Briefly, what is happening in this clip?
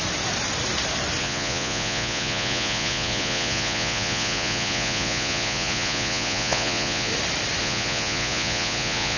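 Multi-jet fountain running, its water jets splashing into the basin in a steady, even hiss.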